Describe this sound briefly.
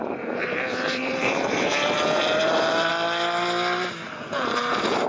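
Carbon-fibre BMW E36 M3 GTR race car accelerating hard.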